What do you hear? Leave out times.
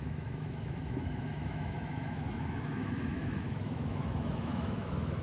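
An engine running with a steady low hum.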